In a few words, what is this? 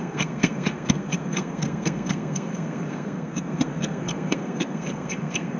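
scalp scratching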